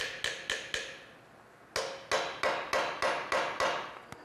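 Small ball-peen hammer tapping on the end of a metal pin set through a wooden clamp bar, peening it over into a mushroom head. Two runs of quick, ringing taps, about four a second, with a pause of about a second between them.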